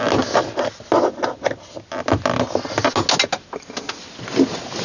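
Small screwdriver prying plastic screw-cover caps out of a plastic wall panel: an irregular run of sharp clicks and scrapes of metal on plastic, the sharpest just after the start and a quick cluster about three seconds in.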